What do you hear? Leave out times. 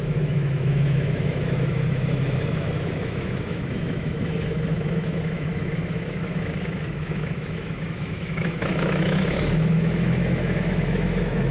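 Diesel engines of loaded dump trucks running.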